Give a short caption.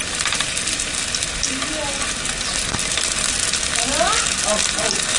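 Momos shallow-frying in hot oil in a non-stick pan: a steady, quiet sizzle with fine crackles. Now and then metal tongs click against the pan as the dumplings are turned.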